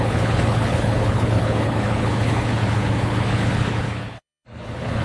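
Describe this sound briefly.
Ferrari 599 GTO's V12 running steadily at low revs with a deep, even hum, without revving.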